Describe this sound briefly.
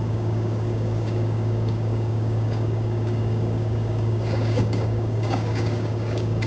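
Interior of a Nishitetsu Tenjin-Ōmuta Line train car.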